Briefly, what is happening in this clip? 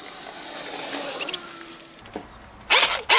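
A hand tool working a rubber fuel hose: faint handling and a quick double click.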